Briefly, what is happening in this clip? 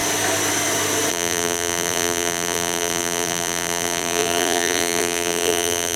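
Beko WM5100S front-loading washing machine with its drum speeding up into a spin.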